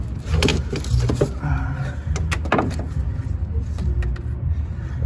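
Several sharp clicks and knocks of parts being handled in a car's engine bay, over a steady low hum.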